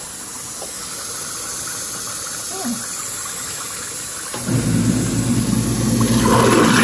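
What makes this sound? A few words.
faucet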